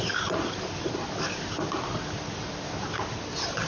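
Hand vacuum oil-sampling pump being worked to draw engine oil up a plastic tube from a drum: four sharp clicks of the plunger, roughly one every second, over a faint rustle.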